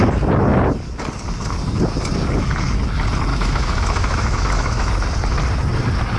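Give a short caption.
Specialized Demo downhill mountain bike ridden along a dirt trail.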